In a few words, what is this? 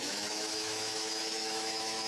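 pressure washer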